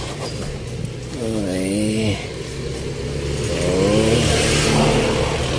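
A vehicle engine revving up and down twice, each swell lasting about a second, over a steady low hum. A broad rush of noise swells up near the end.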